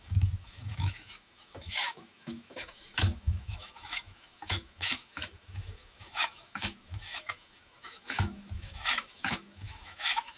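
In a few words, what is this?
trading cards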